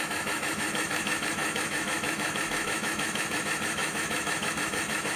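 Lego Power Functions L motor driving a small pneumatic compressor, running steadily with a fast, even pumping pulse. It is building air pressure for the model's pneumatic hood lift.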